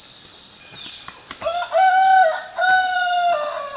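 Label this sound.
rooster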